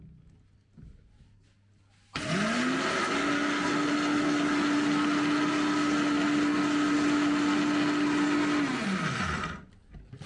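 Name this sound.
blender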